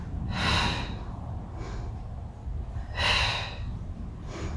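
A woman breathing through a Pilates chest-lift exercise: two audible breaths, about a second in and again about three seconds in, the second as she curls up into the lift.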